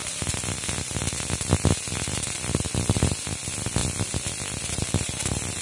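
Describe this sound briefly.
Robotic MIG welding torch arc crackling and buzzing steadily as the robot arm lays a weld bead.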